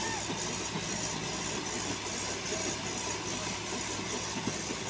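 Diesel tractor engines running steadily under load as two tractors pull against each other through a connecting bar.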